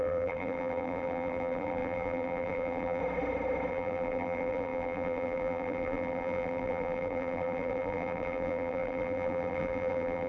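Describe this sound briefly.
CNC milling machine spindle running with a steady whine while a small end mill cuts a spiral flute along a tap blank turning on the fourth-axis rotary chuck.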